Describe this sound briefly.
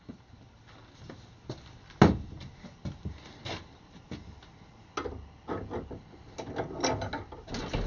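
Steel threaded rod knocking and clinking against a bench vise and workbench as it is set in the jaws and clamped. Scattered sharp clicks and knocks.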